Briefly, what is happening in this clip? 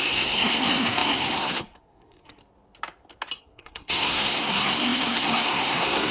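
Handheld power driver whirring in two steady runs.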